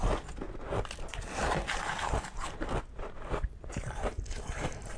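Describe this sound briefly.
White ice being bitten and chewed, a dense, irregular run of crisp crunches.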